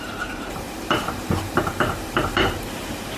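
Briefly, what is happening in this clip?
Stir-frying in a wok: egg and rice vermicelli sizzling gently while a spatula stirs and scrapes the pan.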